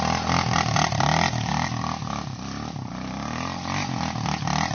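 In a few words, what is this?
dirt bike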